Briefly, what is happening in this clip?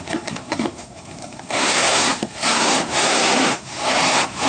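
Kitchen knife sawing through a roll of compressed cotton candy on a wooden cutting board.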